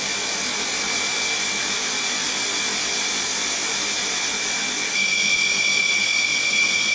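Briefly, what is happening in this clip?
Dassault Rafale's twin Snecma M88 turbofans running at idle: a steady jet whine with a thin high whistle, its character shifting abruptly a few times.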